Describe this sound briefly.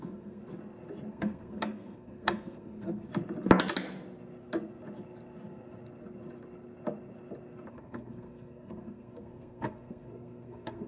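Hand driver unscrewing a transport bolt from the metal base plate under a centrifuge: irregular clicks and ticks of the tool and bolt turning.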